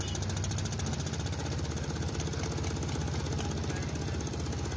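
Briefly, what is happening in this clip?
Engine-driven sugarcane juice crusher running steadily with a low, even rumble as cane stalks are fed through its rollers.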